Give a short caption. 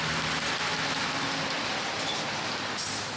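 Tractor-trailer truck's diesel engine and tyres passing on the highway.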